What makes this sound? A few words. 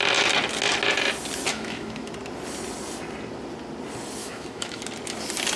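dice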